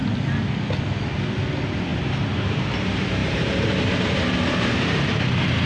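Steady background noise: a low hum under an even hiss, growing slightly louder about halfway through.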